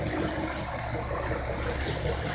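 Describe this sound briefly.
A boat's engine runs steadily with a low, evenly pulsing rumble as the boat moves through choppy sea, with water splashing along the hull. Passengers talk in the background.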